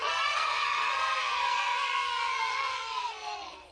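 A group of children cheering together in one long shout that starts suddenly and falls in pitch as it dies away near the end.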